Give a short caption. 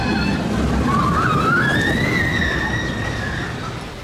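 Roller coaster train running along steel track.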